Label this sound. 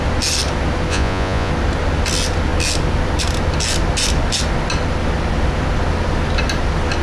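ratchet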